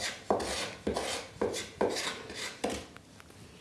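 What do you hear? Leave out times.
Flat spatula scraping around a shallow frying pan, pushing soft cashew dough in from the sides.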